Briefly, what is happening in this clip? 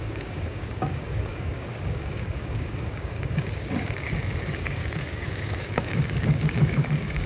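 Chicken pieces sizzling steadily in a skillet on a wood stove, with a few sharp knocks from the pan.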